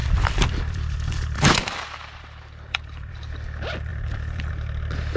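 A single close shotgun shot about one and a half seconds in, sharp and loud with a short echoing tail, fired at a rabbit. Footsteps on stony ground go before it and stop at the shot, and a small sharp click follows about a second later.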